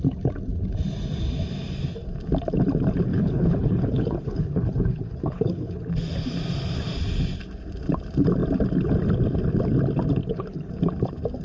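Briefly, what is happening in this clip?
Scuba diver breathing through a regulator underwater.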